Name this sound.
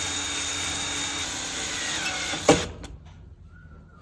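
power drill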